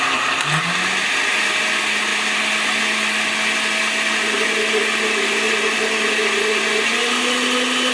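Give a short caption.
Oster countertop blender running, puréeing chunks of tomato, onion and garlic in water into a smooth liquid.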